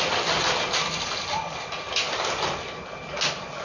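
Motorized Lego 60197 passenger train rolling on plastic track: a few short, irregular clicks and rattles as its wheels and coupled cars pass over the track joints, over a faint steady whine.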